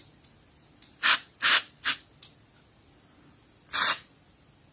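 Aerosol lubricant spray fired through a straw nozzle in short hissing bursts onto a spinning reel's parts: four quick bursts about a second in, then one more near the end.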